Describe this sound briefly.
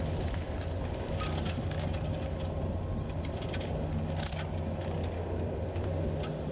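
Bobcat T650 compact track loader running steadily under load with a Blue Diamond Severe Duty brush cutter, brush and saplings cracking and snapping as they are shredded, with sharp cracks scattered all through.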